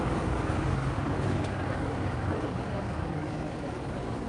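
Steady din of a busy public market: indistinct background chatter under a constant low rumble of passing vehicles.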